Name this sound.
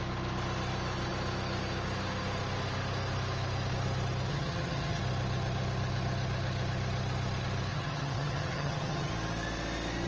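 diesel engine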